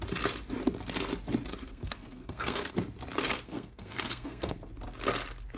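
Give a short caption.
Hands squeezing and pressing slime, which gives a dense run of sticky pops, clicks and crackles as the air pockets in it burst.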